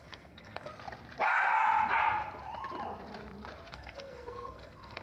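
A dog gives one loud, harsh snarl lasting about a second, starting about one and a half seconds in.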